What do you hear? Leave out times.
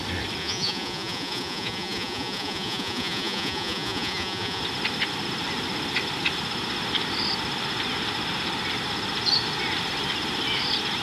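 Steady outdoor bush ambience: a constant high thin hum over a soft hiss.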